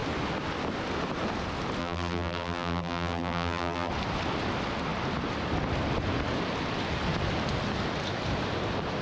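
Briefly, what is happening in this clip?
Heavy rain falling steadily and splashing on wet paving, with a stream of rainwater gushing into an overflowing plastic drum.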